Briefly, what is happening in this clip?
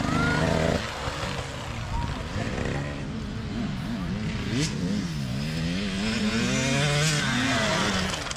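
Youth dirt bike engines revving as riders come past one after another, the pitch climbing and dropping again and again with the throttle.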